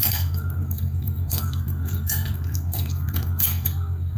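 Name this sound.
spoon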